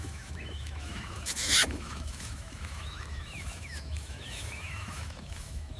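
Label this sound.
ox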